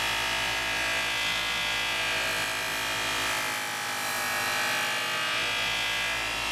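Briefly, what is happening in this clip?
Electric sander, used as a buffer, running steadily with a polishing pad spinning against the steel hatchet head. The whine and scrub of pad on metal swells and fades as the head is pressed and moved across the pad.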